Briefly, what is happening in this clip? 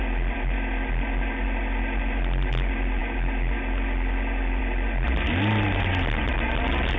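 Sportbike engine running steadily at low revs.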